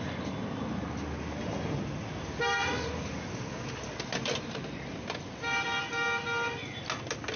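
Vehicle horn over steady street noise: a short toot about three seconds in and a longer one of about a second near six seconds in. A few sharp clicks fall between and after them.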